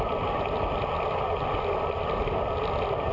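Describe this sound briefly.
Steady rush of wind and road noise on a handlebar-mounted GoPro on a road bike riding at pace in a group. The noise is loud and unchanging throughout.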